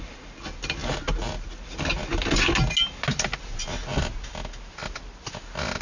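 Scattered light clicks, taps and rattles of hands handling fittings at a car's dashboard, with a cluster of louder knocks about two seconds in.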